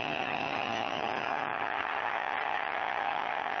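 Stadium crowd noise: a loud, steady din of many voices, with a thin high tone over it for the first second and a half.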